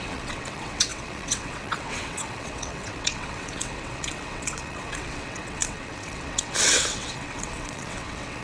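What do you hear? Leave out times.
Raw shrimp being peeled by hand and bitten and chewed: scattered sharp clicks and crackles of shell, over a steady low hum.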